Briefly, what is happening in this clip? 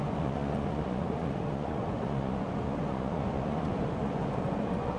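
Pickup truck cruising at highway speed, heard from inside the cab: steady tyre and road noise with an even low hum.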